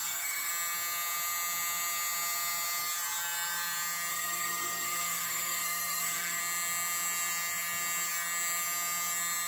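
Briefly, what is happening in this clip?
Small handheld electric mini blower (a corded keyboard air duster) running steadily, a high motor whine made of several steady tones, blowing air to push wet paint across the canvas.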